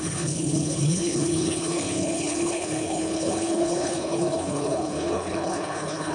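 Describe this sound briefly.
A car engine running steadily, its pitch rising and falling briefly a few times as it is revved.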